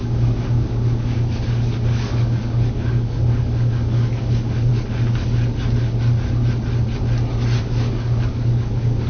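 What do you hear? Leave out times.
Steady low machine hum that holds at one pitch without change.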